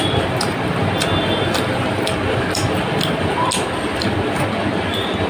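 Mouth sounds of chewing food: irregular sharp wet clicks and smacks, about two a second, over a steady background hiss.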